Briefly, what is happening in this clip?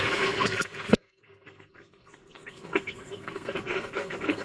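Water rushing into a front-loading washing machine's drum as it fills, heard from inside the drum.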